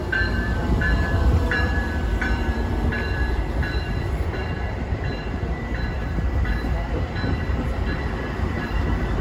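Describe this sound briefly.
Metra diesel commuter train passing at speed: a steady low rumble of locomotive and bilevel passenger cars going by.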